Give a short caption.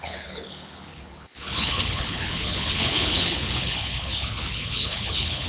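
Several birds chirping and calling.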